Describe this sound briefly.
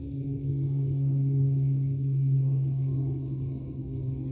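A steady low motor hum that holds the same pitch throughout, with no revving.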